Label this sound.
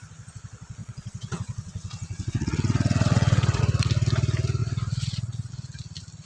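motorbike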